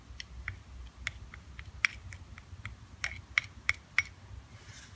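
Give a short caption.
Metal spatula clicking and scraping against a porcelain evaporating dish while ammonium chloride and calcium hydroxide powders are stirred together: many light, irregular clicks.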